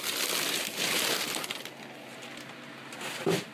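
Padded paper packing material rustling and crinkling as it is handled and pulled aside, for about the first two seconds. Near the end, a single sharp thump, the loudest sound.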